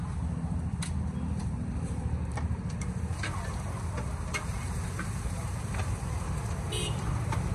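Steady low rumble of a busy street-food stall, with scattered light clicks and clinks of metal cooking utensils and a brief rustle near the end.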